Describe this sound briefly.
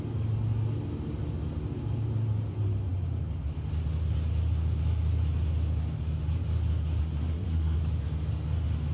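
Whipple 3.0-litre supercharged 427 cubic inch LS V8 running on an engine dyno on E85 at 15 pounds of boost.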